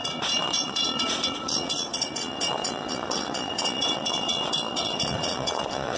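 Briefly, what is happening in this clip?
Grade-crossing warning bell ringing in quick, even strokes as a freight train approaches.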